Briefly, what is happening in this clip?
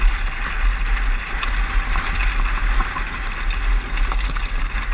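Mountain bike rolling fast down a rocky gravel trail, recorded by a GoPro: a steady muffled rush and rattle of tyres on loose stones, with wind on the camera and a constant low rumble.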